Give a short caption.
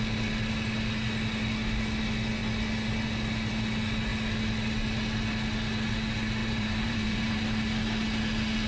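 Steady low mechanical hum with a hiss over it, from a glassblowing torch bench while the torch burns.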